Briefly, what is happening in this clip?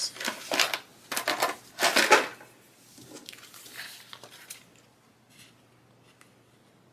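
Small scissors snipping through paper and washi tape to trim it at a planner page's edge, mixed with paper handling.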